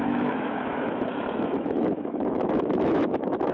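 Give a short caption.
Quad bike (ATV) engine.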